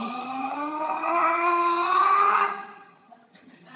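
A person's long, drawn-out vocal cry on one breath, rising slowly in pitch, loudest just before it cuts off a little under three seconds in.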